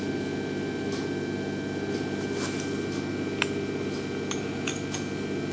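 Steady low hum with a few faint clicks and taps of small plastic toy figures handled between the fingers, the sharpest click about three and a half seconds in.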